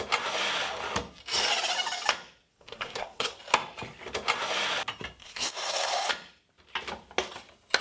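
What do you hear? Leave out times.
Wolfcraft TC670 manual tile cutter in use: the scoring wheel scratches across a ceramic tile as the carriage is pushed along its rails.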